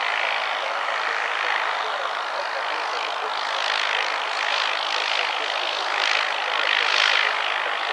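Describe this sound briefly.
Small twin-engine business jet's turbofans at take-off power: a high, steady whine over a loud, even roar as the jet accelerates down the runway, lifts off and climbs away.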